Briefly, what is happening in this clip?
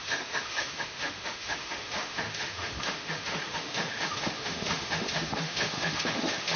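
Steam locomotive hauling a passenger train away.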